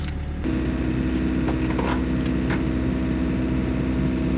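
Excavator's diesel engine running steadily, stepping up to a higher, slightly louder note about half a second in, with a few faint clicks over it.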